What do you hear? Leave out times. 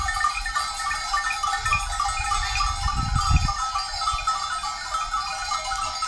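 Many livestock bells on a moving herd of goats and sheep, jangling and clanking continuously, with a few bleats. Irregular low rumbling bursts run underneath.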